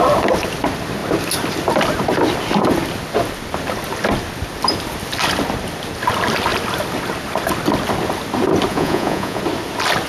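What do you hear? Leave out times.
Small rowboat being boarded and rowed away from a dock: irregular knocks and creaks from the hull and oars.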